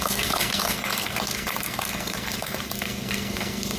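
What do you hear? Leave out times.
A steady low motor hum, like an idling engine.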